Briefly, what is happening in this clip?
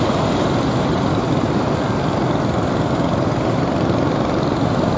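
Diesel engines of large wooden fishing boats running steadily under way, mixed with the wash of rough sea at their bows.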